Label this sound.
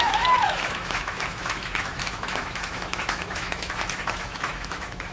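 applause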